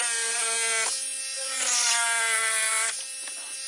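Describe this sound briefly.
Makita jigsaw sawing the corners off small scrap-wood blocks to form roof peaks.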